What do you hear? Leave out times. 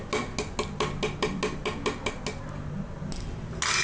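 A small stainless-steel mixer-grinder jar being knocked repeatedly against a ceramic plate to shake out freshly ground masala powder.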